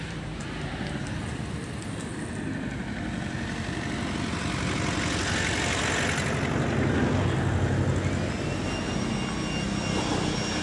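Handheld electric air blower running: a steady rushing of air that swells toward the middle, with a high motor whine rising in about seven and a half seconds in.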